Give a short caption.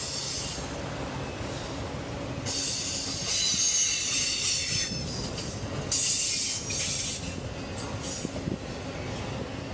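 Norfolk Southern intermodal freight cars rolling steadily past, with steel wheels squealing in high-pitched spells that come and go several times.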